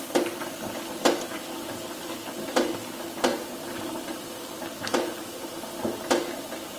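Aluminium pot of water spinach soup boiling on a gas stove: a steady low hum with light, sharp ticks about once a second, as a ladle stirs in the pot.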